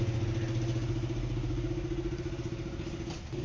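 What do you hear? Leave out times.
KTM Duke motorcycle engine idling steadily.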